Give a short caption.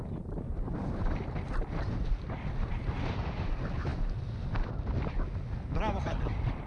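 Wind buffeting the microphone, a steady low rumble.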